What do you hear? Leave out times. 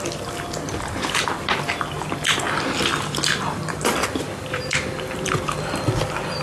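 Two people chewing and smacking their lips as they eat rice and rajma curry with their hands, with irregular sharp wet clicks and smacks.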